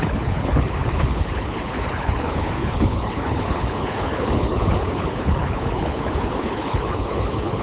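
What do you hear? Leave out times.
Ocean surf and shallow wash running up the sand, heavily buffeted by wind on the phone's microphone.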